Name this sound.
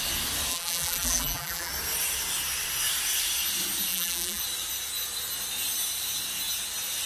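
grinder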